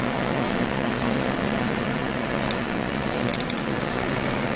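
Heavy rain pouring steadily onto wet pavement and trucks, over the constant low hum of utility bucket trucks' idling diesel engines.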